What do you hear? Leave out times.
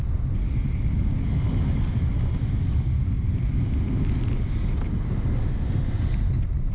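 Low, steady rumble of a 2005 Subaru WRX on a rallycross run, mixed with wind buffeting the microphone.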